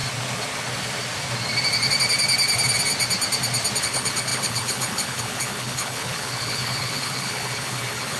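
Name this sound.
animal call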